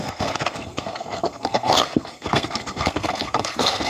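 A cardboard trading-card box and its clear plastic wrap being handled and turned over: irregular crinkling and light taps, with a louder crinkle about two seconds in.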